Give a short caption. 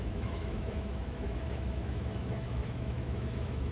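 Steady low mechanical rumble with a faint constant hum, broken by a few light clicks.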